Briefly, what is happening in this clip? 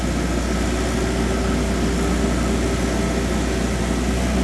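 An engine running.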